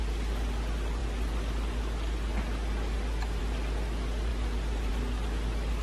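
Steady low hum and hiss of room noise, with a few faint rustles of fingers working through short hair.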